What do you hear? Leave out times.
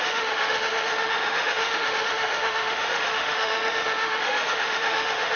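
Two small electric countertop popcorn machines running with empty kettles, preheating before the oil goes in: the motor-driven agitators turn inside the steel kettles with a steady mechanical hum, one machine much noisier than the other.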